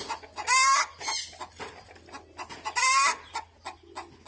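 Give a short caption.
Repeated animal calls.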